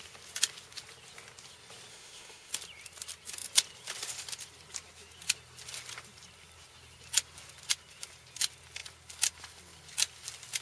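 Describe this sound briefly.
Hand pruning shears snipping through dormant grapevine canes: a string of sharp clicks, a dozen or more at irregular intervals.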